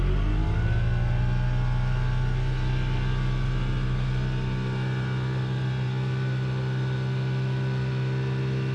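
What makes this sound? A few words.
outboard motor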